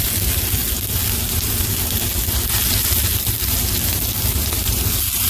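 Canned salmon and onions sizzling in a hot pan while a wooden spoon stirs and scrapes through them, with small clicks of the spoon. The sizzle swells near the end.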